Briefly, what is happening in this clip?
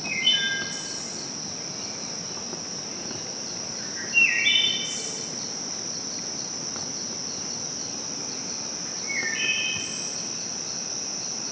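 Steady high-pitched insect drone in a forest.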